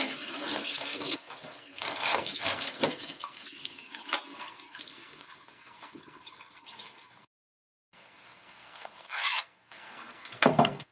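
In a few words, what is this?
running water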